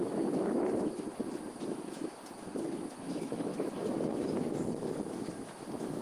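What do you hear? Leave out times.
Outdoor ambience of a steady insect drone with a few short bird chirps.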